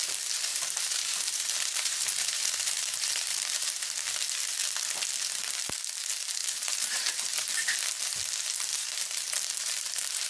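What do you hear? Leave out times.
Fried rice with sausage and egg sizzling in oil in a frying pan as it is stirred and turned with a wooden spatula. Occasional sharp knocks of the spatula against the pan break through the steady hiss. The rice is being fried until dry and loose.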